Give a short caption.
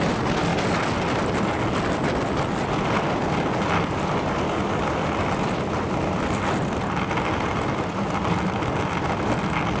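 Steady wind rushing over the microphone of a camera on a moving bicycle, mixed with the tyres rolling on a tarmac lane.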